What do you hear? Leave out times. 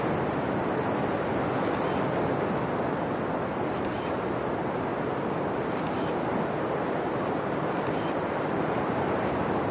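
Ocean surf breaking and washing steadily onto the beach.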